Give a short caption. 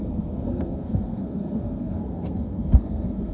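Passenger train running, heard from inside the carriage: a steady low rumble.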